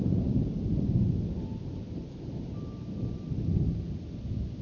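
Rolling thunder over heavy monsoon rain. The low rumble builds, swells about a second in and again near the end, then dies away.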